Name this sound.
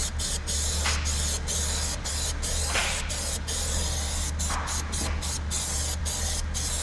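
spray can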